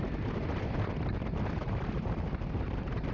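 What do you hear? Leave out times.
ATV under way on a gravel trail: its engine running steadily beneath heavy wind rushing over the microphone.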